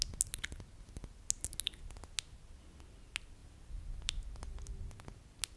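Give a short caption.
Wet mouth sounds made right at a microphone: irregular lip smacks and tongue clicks.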